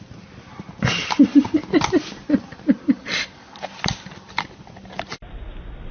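A dog chewing on a dry chew, with crackling bite sounds and, about a second in, a run of short low grunting calls.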